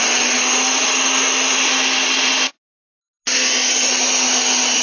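Osterizer countertop blender running at full speed, its motor and blades whirring steadily over a low hum as they liquidise pawpaw leaves with water. The sound cuts out completely for under a second about midway, then carries on unchanged.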